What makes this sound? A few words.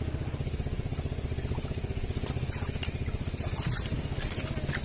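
wind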